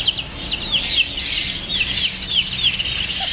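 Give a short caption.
Chorus of many caged birds chirping continuously, dense and high-pitched, with chickens clucking among them.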